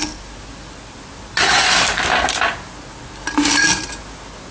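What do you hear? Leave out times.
Wooden spatula scraping across a parchment-lined baking tray, breaking up crisp baked granola clusters with a dense crackling rattle.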